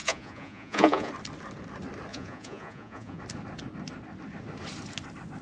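A dog panting steadily, with a brief louder noise about half a second in.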